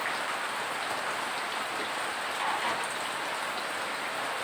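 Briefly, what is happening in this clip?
Steady rain falling.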